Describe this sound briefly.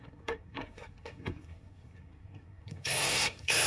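A few light clicks and knocks.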